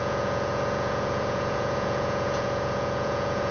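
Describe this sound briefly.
Air-powered sheet-metal cutting tool hissing as it finishes a cut through a strip of sheet steel.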